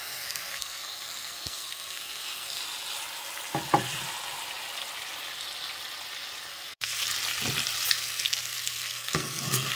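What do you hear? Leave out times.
Bacon sizzling in a granite-coated nonstick frying pan under a cast-iron bacon press: a steady frying hiss, broken by a few brief knocks.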